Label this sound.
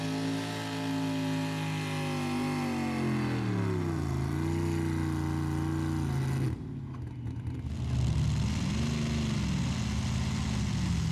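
truck engine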